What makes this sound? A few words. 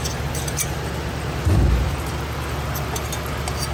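parts washer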